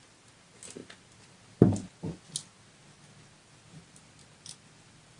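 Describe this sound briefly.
Clicks and taps of a plastic glitter-glue bottle, a pine cone and a stick applicator being handled on a wooden table.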